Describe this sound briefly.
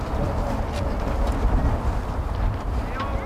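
Indistinct voices of youth football players and spectators calling out across the pitch, a few short shouts rising and falling in pitch, over a steady low rumble.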